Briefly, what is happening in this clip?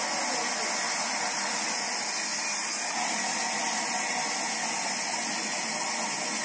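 Large band saw mill running steadily while it rips a big log lengthwise: an even, unbroken mechanical noise with a high hiss.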